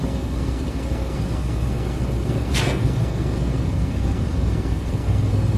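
Construction-site machinery: a steady low engine rumble, with a short, sharp burst of noise about two and a half seconds in. The engine note grows stronger near the end.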